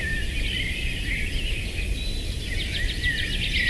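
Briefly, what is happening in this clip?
Small songbirds singing, with many overlapping chirps and quick trills, over a steady low rumble and a constant high hiss.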